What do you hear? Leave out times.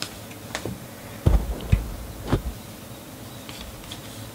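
Baseball trading cards being flipped and shuffled by hand: light card clicks and flicks.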